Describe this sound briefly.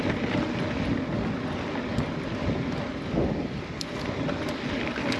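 Wind rushing over the microphone of a camera riding on a moving mountain bike, with the rumble of tyres on the dirt trail and a few small clicks and rattles from the bike.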